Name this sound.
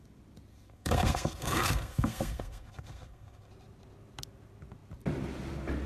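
foil wrapping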